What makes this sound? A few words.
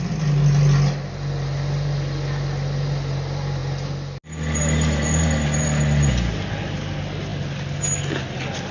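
sports car engine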